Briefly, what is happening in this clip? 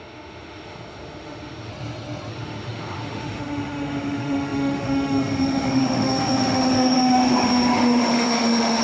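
Rhaetian Railway Ge 6/6 II electric locomotive and its passenger coaches passing close by. It grows louder on the approach and its motor hum falls in pitch as it goes past, while the wheels give a steady high squeal on the curve.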